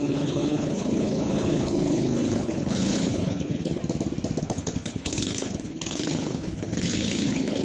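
A motor running steadily with a low hum. About three and a half seconds in it turns to a rapid pulsing for a couple of seconds, then steadies again.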